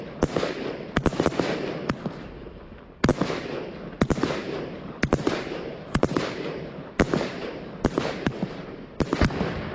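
Night Owl Fireworks NO-100X-D003 firework going off: a string of sharp bangs, one or two a second and often in close pairs, with a crackling hiss between them. There is a short lull about two and a half seconds in.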